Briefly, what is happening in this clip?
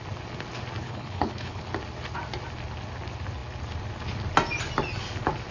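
Shrimp and bell peppers sizzling in sauce in a metal wok, a steady frying hiss. Scattered clicks and scrapes of a wooden spatula stirring against the pan break through it.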